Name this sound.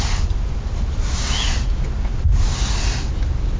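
scrub brush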